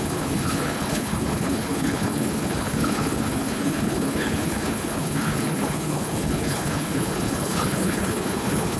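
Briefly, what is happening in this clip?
Laader Berg MaxFoam continuous foam-production line running: a loud, steady machine noise.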